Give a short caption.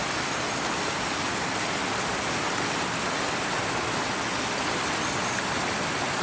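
Steady rush of water spilling over a concrete weir in a moat.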